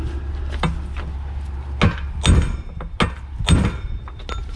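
Brass hammer striking a brass punch to drive a new U-joint bearing cap into a Toyota truck driveshaft yoke: about five sharp metallic taps at uneven intervals, the loudest a little past the middle, over a low steady hum.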